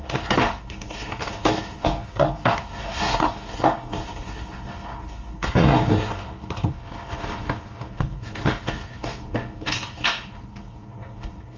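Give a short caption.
Irregular clicks, taps and rustles of hockey card packs being cut open and the cards handled.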